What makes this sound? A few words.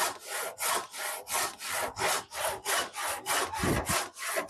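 handsaw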